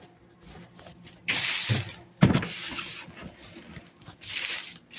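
Cardboard box being handled and its packing tape torn: four short rasping rips, the first about one and a half seconds in. A dull knock comes at the start of the second rip.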